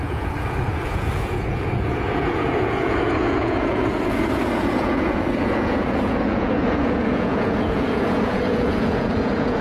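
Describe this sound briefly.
Airbus A350-1000 airliner passing low and slow, its two Rolls-Royce Trent XWB turbofan engines making a steady jet noise.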